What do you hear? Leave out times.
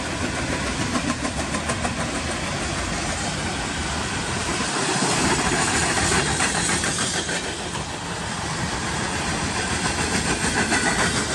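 Empty coal train's steel hopper cars rolling past close by: a continuous rumble of wheels on rail that swells and eases as the cars go by.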